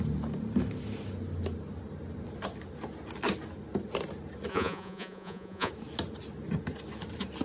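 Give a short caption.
Cardboard box being unpacked by hand: irregular taps, scrapes and rustles of cardboard flaps and packing.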